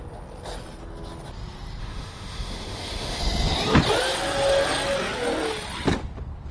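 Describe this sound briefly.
Large 8S brushless RC monster truck driven in three bursts, its motor whine rising and falling with the throttle, with a few sharp knocks from hitting the ramp and landing.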